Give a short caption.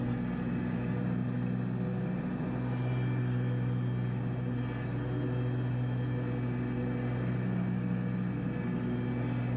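Lawn mower engine running at a steady pitch.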